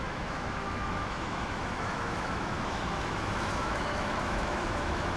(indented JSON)
{
  "title": "Cianjhen District, Kaohsiung - Traffic Noise",
  "date": "2012-04-05 14:24:00",
  "description": "Traffic Noise+Department store audio, Sony PCM D50",
  "latitude": "22.61",
  "longitude": "120.30",
  "altitude": "3",
  "timezone": "Asia/Taipei"
}